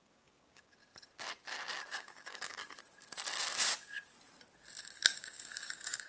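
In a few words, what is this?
grinder threads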